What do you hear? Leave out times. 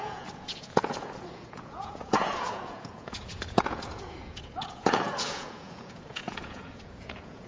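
Tennis rally.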